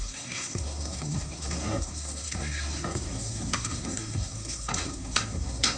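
Egg-coated shami kebabs sizzling in hot oil in a wok, with a metal spoon and tongs clicking and scraping against the pan as the kebabs are turned over.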